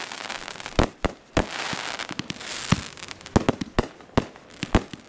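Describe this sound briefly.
Consumer aerial fireworks (500-gram cakes and reloadable shells) launching and bursting in a dense, rapid run of sharp shots, with stretches of crackling.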